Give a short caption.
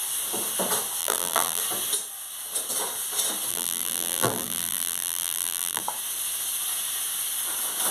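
Steady sizzling hiss from a pan on the stove, with scattered knocks and clinks of kitchen utensils and dishes being handled.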